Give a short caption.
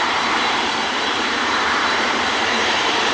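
Jet engines of an Airbus A300-600R, its two Pratt & Whitney PW4158 turbofans, landing. There is a steady whine with a thin high tone.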